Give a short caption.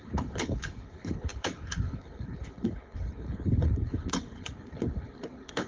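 Hand staple gun fired again and again, driving staples through pond underlay into the timber sleeper edges.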